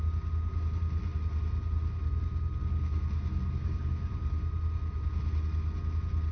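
Side-by-side UTV engine idling steadily, with a thin, constant high tone over the low engine rumble.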